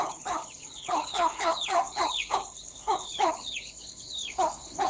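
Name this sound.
chicken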